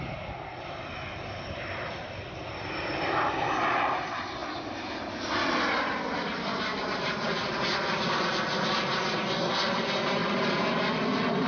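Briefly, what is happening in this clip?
Twin-engine F/A-18 Hornet-family fighter jet flying low overhead with its gear down.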